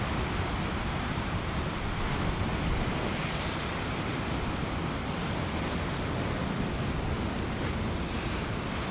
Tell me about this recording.
Journée. île grande. vent très fort et mer entendu à l'abri d'un rocher . Day. île grande. heavy wind and waves heard behind a rock. April 2019. /Zoom h5 internal xy mic